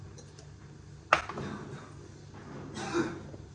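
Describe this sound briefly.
A few clinks and knocks of kitchen utensils against a mixing bowl while pizza dough is being mixed.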